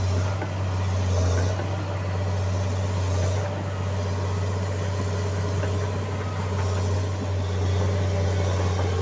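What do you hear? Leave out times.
John Deere 750J-II crawler dozer's diesel engine running steadily while it works.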